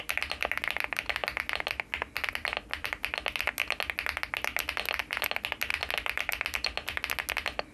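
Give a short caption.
Rapid typing on a Leobog Hi75 mechanical keyboard with HMX Violet switches, a PC plate, a gasket-mounted aluminium case and Cherry-profile PBT keycaps.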